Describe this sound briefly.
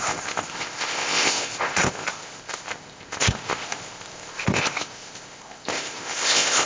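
A hoe chopping into red soil and banana roots.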